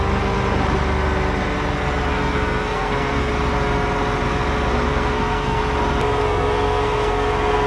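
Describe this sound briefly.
John Deere 8270R tractor's six-cylinder diesel engine idling steadily.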